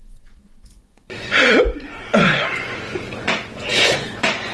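People eating ramen noodles from metal bowls with chopsticks: breathy noodle slurping and eating noises after a quiet first second, with short vocal sounds. Two sharp clicks of chopsticks against the bowls come near the end.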